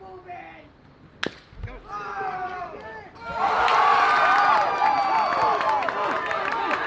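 A single sharp crack of a bat meeting a pitched baseball about a second in. From about three and a half seconds in, spectators shout and cheer loudly for a run-scoring hit.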